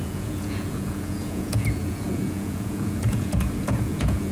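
Computer keyboard being typed: a few separate keystrokes, one a little over one and a half seconds in and a quick run of them in the second half, over a faint steady low hum.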